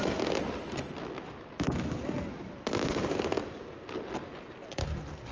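Aerial firework shells bursting overhead: sharp bangs every one to two seconds, several trailing into a spray of crackling.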